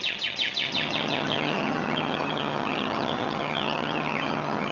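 Birds singing outdoors: a rapid run of high, down-slurred notes, about six a second, fades out about one and a half seconds in, followed by scattered short chirps over a steady background hiss.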